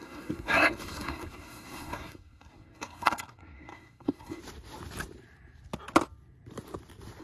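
Rustling and clicks of a bag and drone gear being handled on hard dry ground, with a sharp knock about five and a half seconds in. A harsh macaw call sounds about half a second in.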